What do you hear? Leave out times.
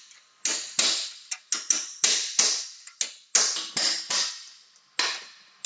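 Corded Bosch power drill boring through the sheet-steel front structure of a car body in several long bursts, its whine rising and falling as the bit cuts.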